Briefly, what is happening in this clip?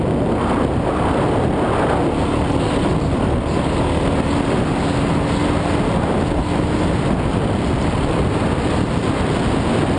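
Off-road dirt bike engine running hard and changing revs as it is ridden along a rough trail, with wind rushing over the helmet-camera microphone.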